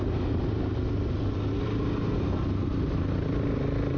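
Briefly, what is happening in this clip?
Suzuki DR-Z400SM single-cylinder four-stroke engine running steadily while riding, with wind and road noise over the microphone.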